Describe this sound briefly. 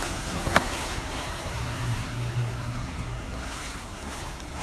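Swimming-pool water sloshing and slapping against the pool walls as an earthquake rocks it.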